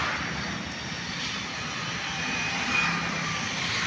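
Steady engine rumble that swells slightly about three seconds in.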